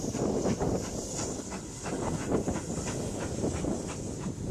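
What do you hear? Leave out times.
Steam train: a steady hiss of steam over many irregular clicks and clanks.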